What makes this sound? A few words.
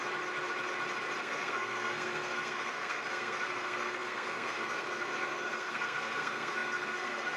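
lathe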